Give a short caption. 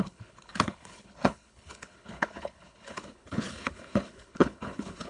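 A cardboard shipping case being handled and opened by hand: irregular knocks, scrapes and crinkles of cardboard flaps and plastic blister packs, about a dozen sharp knocks in all.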